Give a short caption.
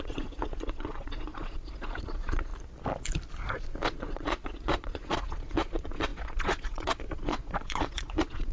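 Close-miked chewing: a person eating with a full mouth, a continuous dense run of small wet mouth clicks and crunches.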